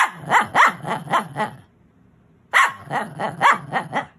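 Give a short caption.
Small long-haired dog 'talking'.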